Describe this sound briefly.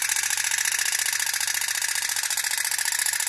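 Toy boats running in a tray of water: the rapid metallic putt-putt rattle of a candle-heated tin pop-pop steam boat, mixed with a small battery-driven DC motor in a toy boat. The sound is steady, with a few brief breaks.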